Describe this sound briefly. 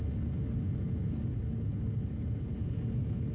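Boeing 737's jet engines at takeoff and climb thrust, heard from inside the cabin over the wing during the initial climb-out: a loud, steady low rumble.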